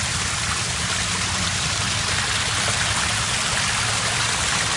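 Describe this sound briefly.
Small garden waterfall splashing steadily over rocks into a koi pond.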